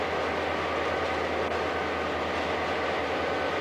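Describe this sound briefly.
Algoma Central diesel locomotive running as it rolls slowly through an engine house.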